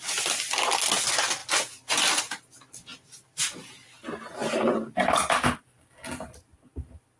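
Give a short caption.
Irregular kitchen handling noises: rustling and clattering as things are moved about the counter.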